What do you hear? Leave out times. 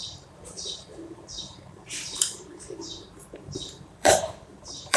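A plastic serving spoon tossing a chopped salad of sweetcorn, cucumber and onion in a plastic bowl.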